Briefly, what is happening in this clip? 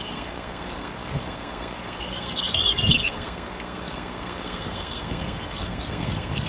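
Savanna ambience: a steady high insect drone.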